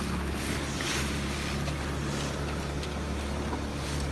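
Small boat's motor running steadily at trolling speed, a low even hum, with water rushing along the hull and wind buffeting the microphone.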